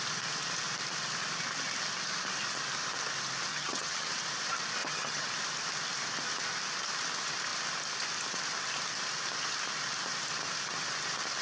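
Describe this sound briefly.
Steady rain pattering, with many scattered drops ticking sharply.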